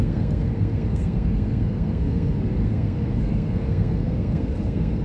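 Jet airliner cabin noise on final approach: a loud, steady rumble of engines and rushing air, with a constant low hum beneath it.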